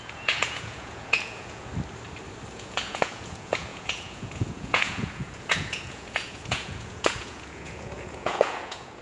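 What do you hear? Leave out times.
Dry brush snapping and crackling in irregular sharp cracks.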